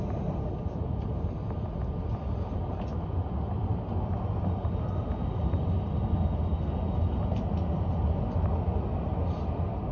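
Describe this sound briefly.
Cabin running noise of an E5 series Shinkansen: a steady low rumble with a faint whine.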